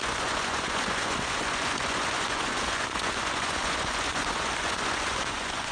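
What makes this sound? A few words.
rain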